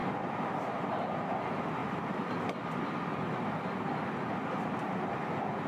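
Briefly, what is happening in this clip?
Running noise inside the cabin of a JR West 223 series 5000 subseries electric multiple unit at speed: a steady, even rumble of wheels on rail with no change in pace.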